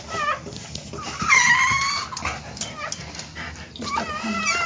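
Newborn Siberian husky puppies crying with high, thin squeals: a few short cries, a longer cry about one and a half seconds in, and another cry starting near the end.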